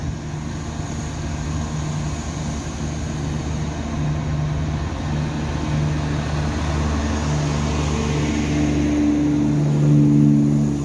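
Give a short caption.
Two Turbostar diesel multiple units: first the ex-Southern Class 171 pulling out.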